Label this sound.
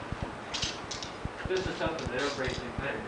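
speech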